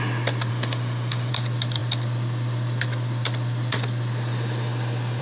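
Computer keyboard being typed in a run of irregular, separate key clicks, logging in as root at a FreeBSD text console.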